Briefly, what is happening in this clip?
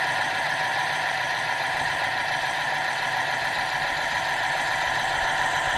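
Seadoo underwater scooter's electric motor and propeller running steadily underwater, a whine made of several held tones over a low hum, its thrust blowing sand off the seabed.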